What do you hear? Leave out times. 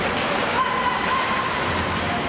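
Ice hockey game sound in a large, mostly empty arena: a steady wash of rink noise with players' distant shouts and calls.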